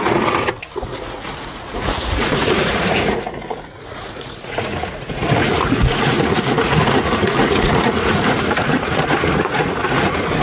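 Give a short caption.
Hand-cranked manual coffee pulper working through ripe coffee cherries and water.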